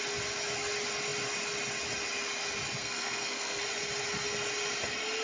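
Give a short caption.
Eureka Forbes WDX2 wet and dry vacuum cleaner running steadily as it sucks water out of a plastic water tank through its hose.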